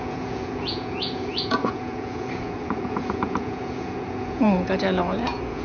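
Portable induction cooktop humming steadily under a pan of heating oil. A spatula clicks against the nonstick frying pan a few times about two and a half seconds in, a bird chirps three quick times about half a second in, and a voice speaks briefly near the end.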